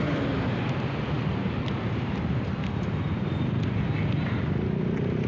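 Street traffic noise: motor vehicles passing close by, a steady rush of road and engine sound that swells near the end.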